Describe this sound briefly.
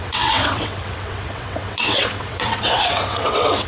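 Blended chili paste sizzling as it fries in hot oil in a metal wok.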